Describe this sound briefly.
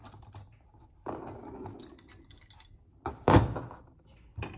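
Aluminium chainrings, steel chainring bolts and an Allen key clinking and rattling as the chainring bolts of a Stronglight crankset are undone and a chainring is lifted off. The clicks come at irregular intervals.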